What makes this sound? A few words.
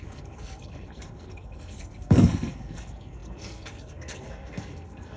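car parts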